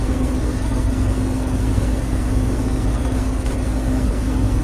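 Cooling fan running: a steady low hum with one held tone over it.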